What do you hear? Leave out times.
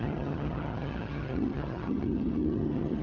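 Dirt bike engine revving up and down as it is ridden.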